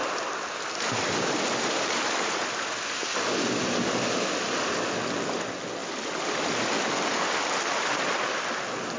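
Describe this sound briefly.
Choppy sea washing up onto a shore.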